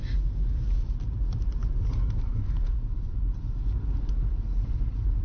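Steady low rumble of a Ford EcoSport driving on the road, heard from inside the cabin. It drops out abruptly for a moment near the end.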